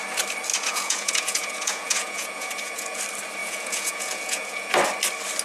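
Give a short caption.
Scattered clicks, knocks and light metallic clinks of hand work on a car's 12-volt fuse box: a cable terminal and nut being fitted onto the bus, over a steady hum.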